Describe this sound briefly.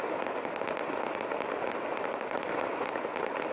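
Fireworks display: aerial shells bursting and a firework waterfall of sparks, heard as a dense, unbroken crackle of many rapid pops and bangs at an even level.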